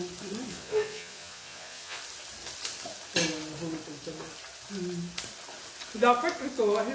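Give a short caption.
Pork belly sizzling on a tabletop electric grill, a steady hiss, with a few clinks of utensils and voices talking at intervals over it.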